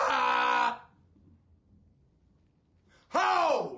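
A man roaring with his full voice: one loud held cry of about a second, then after a short quiet a second cry that falls in pitch near the end.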